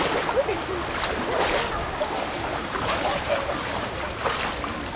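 Beach ambience: a steady wash of water and wind noise on the microphone, with faint scattered voices of people.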